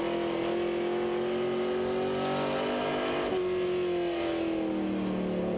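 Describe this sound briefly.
Stock-car racing engine heard from inside the cockpit, running hard.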